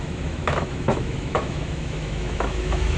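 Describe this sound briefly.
A rotary hammer being set into its hard plastic carrying case.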